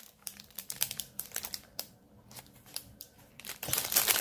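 Crinkling of a cross-stitch kit's packaging as it is handled: scattered soft crackles that grow denser and louder near the end.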